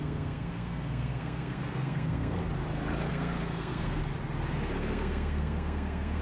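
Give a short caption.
Street traffic: car engines running and passing.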